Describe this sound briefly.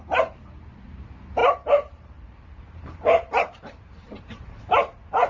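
Black-and-tan Jindo dogs barking while play-wrestling.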